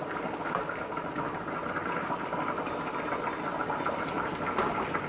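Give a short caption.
Metal tongs lifting wet, marinated chicken wings out of a plastic bowl of marinade.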